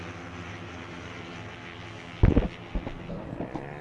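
Four-stroke racing scooter engines running at speed in a steady drone. A loud sudden thump comes about two and a half seconds in and a smaller one half a second later, and engine pitch rises near the end.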